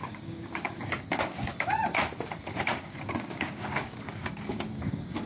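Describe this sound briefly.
Irregular knocks and clatter of people working on a corrugated metal roof: footsteps on the sheets and objects being moved and set down.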